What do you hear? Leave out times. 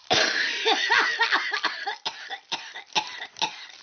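Plastic and paper packaging crinkling and crackling as a parcel is unwrapped by hand, ending in a string of sharp irregular crackles.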